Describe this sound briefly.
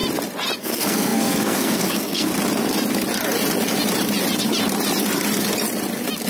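A flock of zebra finches in an aviary calling and chattering: many short, high calls overlapping without a break.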